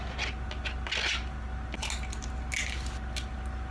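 Plastic fork scraping sauce out of a plastic takeout cup, with light clicks and rustles of plastic containers being handled. There is a brief scrape about a second in and a sharp click near three seconds.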